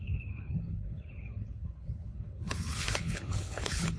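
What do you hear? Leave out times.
Outdoor ambience.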